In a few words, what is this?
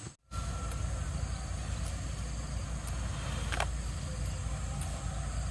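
cricket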